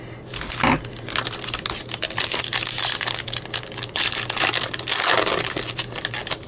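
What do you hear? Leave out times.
Foil wrapper of a trading-card pack crinkling and tearing as it is ripped open by hand.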